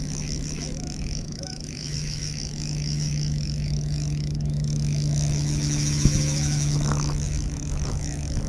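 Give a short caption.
Spinning reel being cranked.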